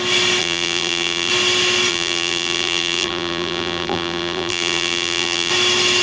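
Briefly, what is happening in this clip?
Abrasive blast cabinet in use.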